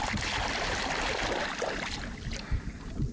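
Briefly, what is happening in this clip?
Water lapping against a fishing kayak's hull, with small knocks from rod and gear handling and wind on the microphone.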